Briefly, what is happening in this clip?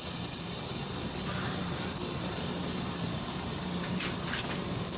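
Steady hiss of an Ooni pizza oven's gas burner flame.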